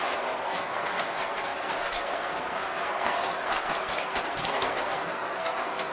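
A freight train of enclosed wagons rolling past, its wheels clicking rapidly over the rail joints over a steady rolling rumble as the last wagons go by.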